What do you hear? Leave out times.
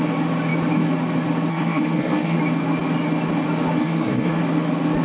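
Fire truck's diesel engine running at a steady speed, a constant low hum that holds one pitch.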